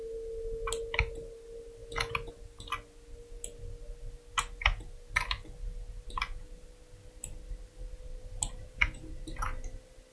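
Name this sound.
computer mouse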